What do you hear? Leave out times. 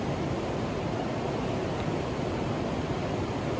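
Steady rush of a small waterfall pouring into a rock pool.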